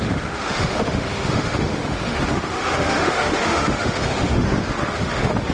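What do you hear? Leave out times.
Steady, loud running noise of a steam-hauled passenger train at speed, heard from an open window of one of its cars: the wheels rumble and clatter on the rails throughout.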